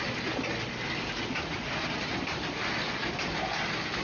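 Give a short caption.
Corrugated-box making machinery running steadily, a dense continuous rattling clatter of rapid mechanical clicks.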